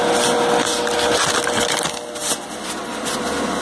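Handling noise from the recording device being grabbed and moved: a string of knocks and clicks over the first two seconds, then a quieter steady hiss.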